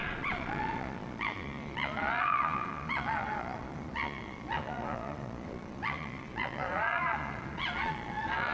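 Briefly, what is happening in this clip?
Red fox barking at night: a long series of short yelping barks, each rising and falling in pitch, coming in bouts with brief gaps between them.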